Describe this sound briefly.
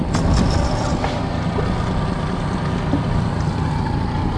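Boat motor running steadily at low speed, a constant low rumble.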